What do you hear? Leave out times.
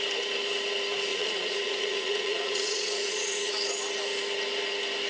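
A knife blade held against a spinning grinding wheel, a continuous rubbing grind over a steady machine hum.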